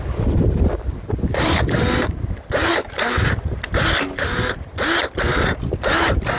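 DeWalt battery-powered pruning shears whirring in short bursts, about eight in a row from about a second in, as the blade snips thin fruit-tree branches. Wind rumbles on the microphone at the start.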